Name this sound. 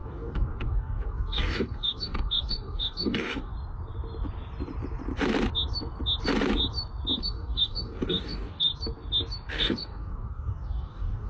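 songbird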